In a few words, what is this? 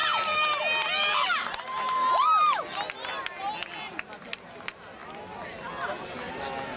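crowd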